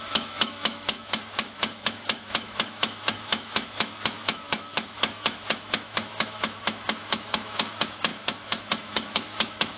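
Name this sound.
glass tapping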